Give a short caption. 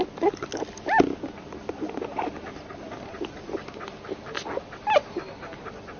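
Newborn puppies nursing on their mother: faint squeaks and whimpers.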